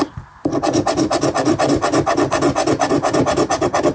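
A coin scraping the scratch-off coating off a lottery ticket in rapid back-and-forth strokes, with a brief pause just after the start.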